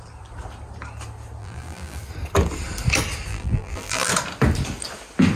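An enclosed cargo trailer's side door being unlatched and opened: a low hum, then a series of sharp metallic knocks and clicks.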